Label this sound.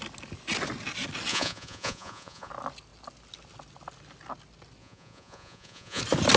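cardboard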